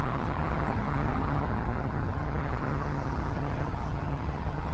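City bus pulling in close alongside and coming to a stop, over steady street traffic noise with a low rumble.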